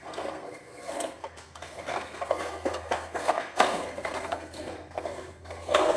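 Scattered clicks and knocks of a plastic toy pickup truck being handled and pushed on a hardwood floor, with one sharper knock about three and a half seconds in, over a faint steady low hum.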